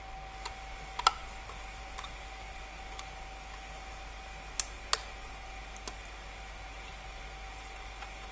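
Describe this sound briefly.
Sharp clicks and taps of a plastic project box being handled as parts are fitted into it.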